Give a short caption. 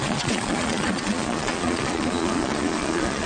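Two-foot-gauge Henschel steam locomotive working past close by.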